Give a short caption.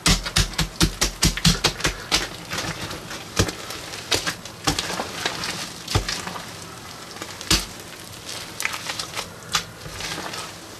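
Hands squeezing and kneading a large lump of floam, slime packed with tiny foam beads, the beads crackling and popping in quick sharp clicks.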